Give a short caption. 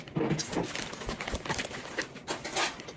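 Clear plastic bag crinkling and rustling in scattered short crackles as fingers pull cotton candy out of it.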